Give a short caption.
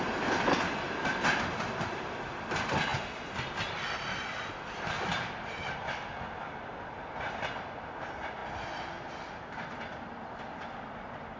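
TEP70BS diesel locomotive hauling a commuter train past.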